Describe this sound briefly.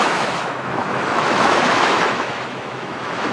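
Ice slush and water hissing along the hull of a Najad 440 sailboat as it pushes through slush ice. The hiss swells and fades several times.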